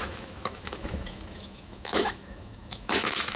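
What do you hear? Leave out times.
Bare hands crushing and crumbling blocks of gym chalk into loose powder: soft crumbly crunching with sharp snaps at irregular moments as pieces break off.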